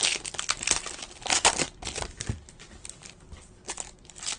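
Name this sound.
card pack wrapper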